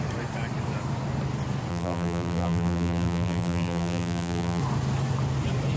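A vehicle engine runs with a steady low hum that grows louder about halfway through, with people talking faintly in the background.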